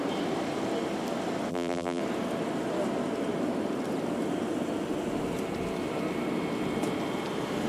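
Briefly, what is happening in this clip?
A car pulling away slowly across paving: a low, steady running and tyre noise that eases off a little as it moves off.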